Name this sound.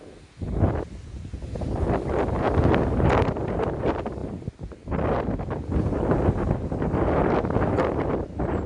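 wind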